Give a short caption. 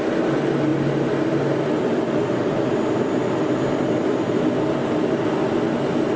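Steady engine and airflow noise inside a military training aircraft's cockpit in flight, with a low hum that comes and goes in stretches.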